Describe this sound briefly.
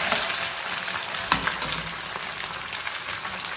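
Marinated paneer cubes sizzling steadily as they shallow-fry in hot vegetable oil in a non-stick pan, with a few short scrapes and knocks of a metal spatula turning them.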